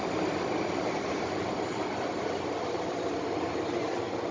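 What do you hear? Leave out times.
Running noise inside an MTR M-Train electric multiple unit travelling through a tunnel.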